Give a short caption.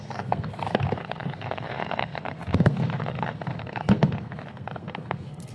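Aerial fireworks display: a dense, continuous crackling and popping of bursting shells.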